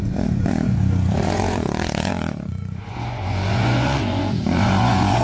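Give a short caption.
Racing quad engines revving up and down as the ATVs ride the dirt course.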